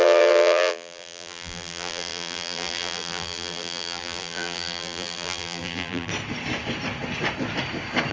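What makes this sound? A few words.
steam train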